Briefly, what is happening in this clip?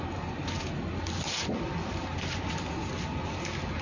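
Hammer blows on the front lower control arm of a 2008 Honda Civic as it is fitted.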